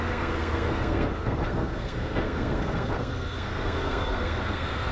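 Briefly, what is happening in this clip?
Wind buffeting the camera microphone over the running single-cylinder engine of a Honda XRE 300 motorcycle at road speed.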